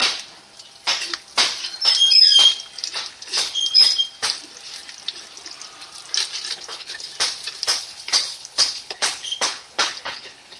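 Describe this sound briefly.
Hot oil crackling and spitting in irregular pops around a paratha frying on a flat tawa.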